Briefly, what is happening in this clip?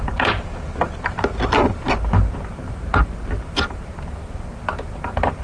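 Irregular clicks and knocks of things being handled at a desk.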